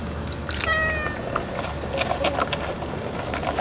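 A kitten gives one short meow about a second in, amid small clicks and smacks of cats eating from a plate of food, with one sharper click near the end.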